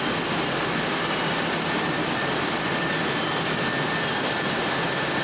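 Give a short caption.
Welding-wire no-twist coiler running steadily, an even loud rushing machine noise with a thin, steady high whine over it.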